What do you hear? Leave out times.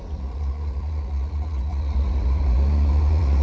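Dump truck engine running loud and low, heard from inside the cab while driving.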